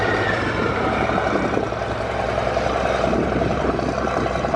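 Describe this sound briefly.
Case IH Magnum 7250 tractor's six-cylinder diesel engine running steadily under load as it pulls a disc cultivator through the soil, with the noise of the implement working the ground.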